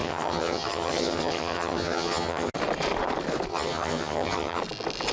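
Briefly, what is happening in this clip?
Snowshoes crunching on packed, groomed snow as several people walk, a rapid run of footsteps.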